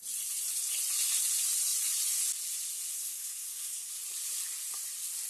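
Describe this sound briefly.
Fresh curry leaves dropped into hot tempering oil in a steel kadai, sizzling loudly: the tadka for kadhi.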